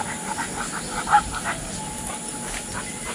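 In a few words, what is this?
dog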